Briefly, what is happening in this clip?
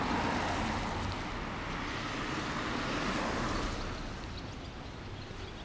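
A road vehicle passing on the street.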